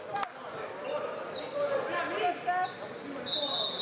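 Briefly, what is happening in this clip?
Echoing gym hubbub of many voices: players and spectators talking in a large hall, with a basketball bouncing on the hardwood floor.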